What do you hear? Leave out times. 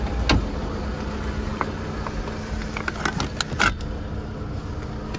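Clunks and clicks from a Toyota Vellfire minivan's sliding side door and seats being handled, over a steady low hum.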